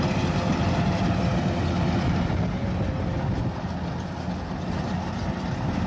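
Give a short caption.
Rice combine harvester's diesel engine and machinery running steadily, a loud, even drone.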